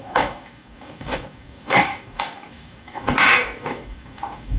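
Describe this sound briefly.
Throttle cable and linkage of a small outboard motor's carburettor being worked by hand, with the engine stopped, giving irregular sharp clicks and light taps.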